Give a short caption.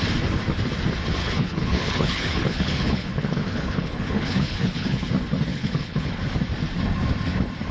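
Intercity passenger train running steadily at speed, heard through an open coach window: continuous wheel-on-rail rolling noise mixed with wind rushing past the microphone.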